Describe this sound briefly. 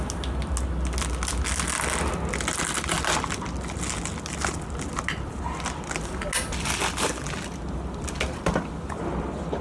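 Plastic bubble mailer crinkling and crackling as it is handled and opened by hand.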